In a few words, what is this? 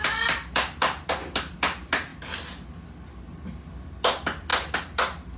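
clapping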